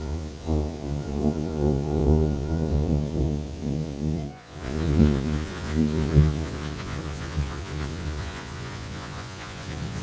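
Rain falling on plants and a roof, with a low, uneven rumble underneath. About four and a half seconds in there is a brief break, then a closer, crisper patter of drops.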